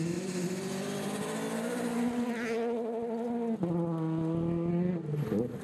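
Rally car engines running at high revs on a gravel stage. In the first part one car's engine is held at a steady high pitch over a hiss of gravel. After an abrupt change about three and a half seconds in, a second car is heard, and its revs dip and pick up again near the end.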